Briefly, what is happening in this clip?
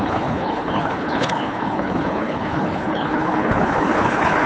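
Road and traffic noise heard from an electric bike riding through city streets.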